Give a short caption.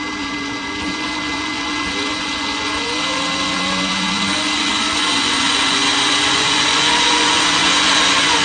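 Cordless drill's brushed DC motor and gearbox running under its variable-speed trigger: a rising whine as it speeds up slowly.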